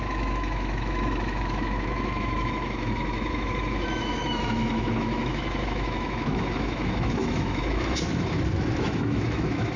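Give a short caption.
Wheel loader's diesel engine running while the bucket digs into dirt, with irregular scraping and knocks.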